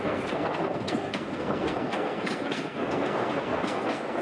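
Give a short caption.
Railway carriage running along the track, heard from inside: a steady rumble of wheels on rail with frequent sharp clicks as the wheels pass over rail joints.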